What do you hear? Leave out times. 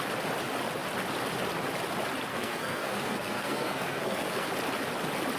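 A small rocky river running over stones: a steady rush and babble of water from a shallow riffle.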